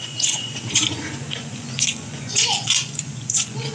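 Close-miked eating sounds: irregular wet clicks and crunches of chewing and of fingers mixing rice with dal and cabbage-potato sabzi on a plate. A faint steady high tone sounds during the first second.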